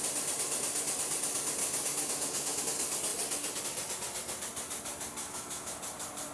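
Pump forcing Rim Guard beet-juice ballast through a hose and air-water valve into a compact tractor's rear tire: a fast, even pulsing hiss, about eight pulses a second, that slowly grows quieter.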